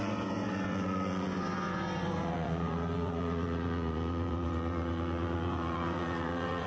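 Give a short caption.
Engine and propeller of a 5.3 m, 130 kg scale Jungmeister aerobatic biplane model droning in flight.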